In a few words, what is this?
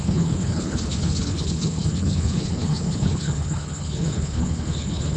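insects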